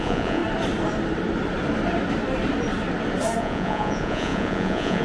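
Inside an R160 subway car pulling out of a station into the tunnel: a steady, loud rumble of wheels on rail and running gear, with a brief high hiss about three and a half seconds in.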